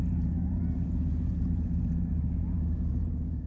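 A steady low droning hum, unchanging in pitch, that cuts off suddenly near the end.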